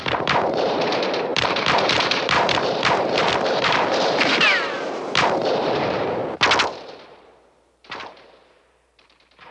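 Battle gunfire: a dense burst of rapid machine-gun fire and shots for about seven seconds, then dying away, with one lone shot about seven and a half seconds in.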